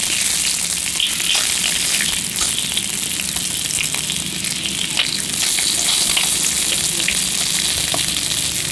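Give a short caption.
Small whole fish frying in oil in a miniature steel pan.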